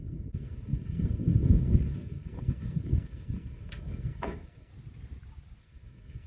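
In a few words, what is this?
wind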